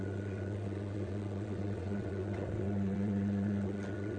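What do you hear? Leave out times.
Coal Iron Works 12-ton hydraulic forging press: its pump motor runs with a steady hum while the ram presses a hot 35 mm square steel bar between flat dies.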